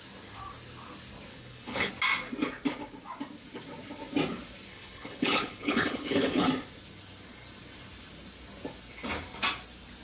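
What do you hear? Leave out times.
Two Shiba Inu puppies play-fighting, giving short, irregular growls and yaps.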